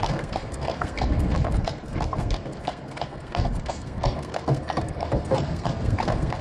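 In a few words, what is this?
horse hooves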